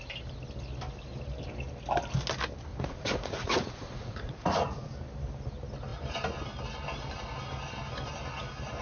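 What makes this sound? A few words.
pouring water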